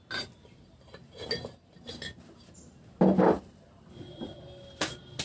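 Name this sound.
metal parts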